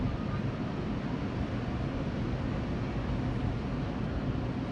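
Running noise inside a Concarril NS-88 rubber-tyred metro car under way: a loud, steady rumble of wheels and running gear with a faint low hum.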